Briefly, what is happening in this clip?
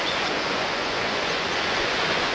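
Sea waves washing in.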